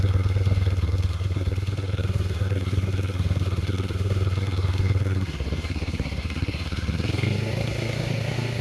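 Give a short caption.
Yamaha Phazer two-cylinder snowmobile engine, mounted on an ultralight through a gearbox adapter, running and turning the propeller.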